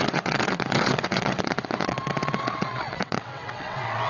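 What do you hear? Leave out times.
Fireworks finale: a dense, unbroken barrage of aerial shell bangs and crackle.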